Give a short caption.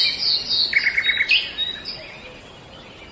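Several wild birds singing and calling together: dense, overlapping chirps, repeated short notes and trills over a faint outdoor hiss.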